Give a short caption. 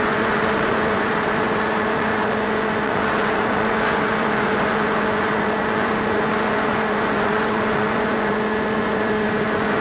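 Radio-controlled fixed-wing model airplane's motor and propeller running at a steady pitch, heard from a camera on board over heavy wind rush.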